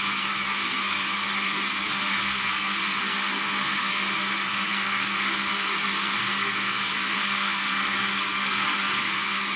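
Oster All-Metal Drive blender running at one steady speed, blending a full jar of milk drink: an even motor whirr with a constant low hum that holds without a break.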